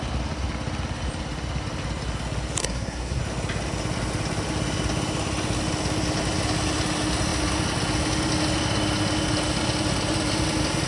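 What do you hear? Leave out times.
Dodge Durango's 3.6-litre Pentastar V6 idling steadily with the hood open.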